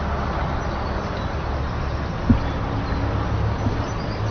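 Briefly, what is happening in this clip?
Outdoor ambience: birds chirping over a steady low hum.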